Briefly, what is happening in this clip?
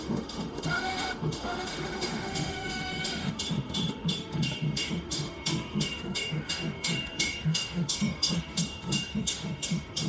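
Ride-on miniature train running on its track, its wheels clicking over the rail joints in a steady rhythm.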